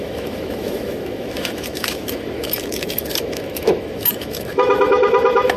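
Keys jingling with light clicks of handling, a dull thump about three and a half seconds in, then about a second of rapid pulsed beeping, roughly ten pulses a second.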